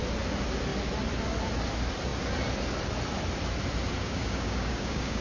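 Steady rush of splashing water from an indoor fountain's jets, with faint voices in the background.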